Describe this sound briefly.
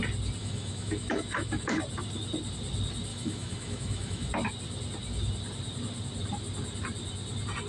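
Small clicks and taps of a screwdriver working screws out of a scooter's plastic front panel.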